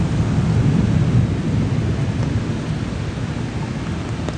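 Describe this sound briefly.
Thunderstorm: steady rain.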